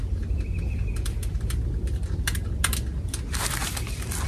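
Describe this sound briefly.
Scattered light clicks and small rattles of screws being handled and put back into their holes in a feeder's varmint cage.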